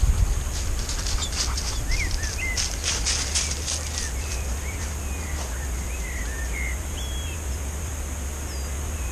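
Small birds giving short chirping calls over a faint steady hiss, with a run of rapid high clicks about one to four seconds in and a low rumble at the start.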